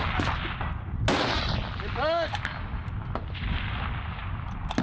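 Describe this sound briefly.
Rifle gunfire.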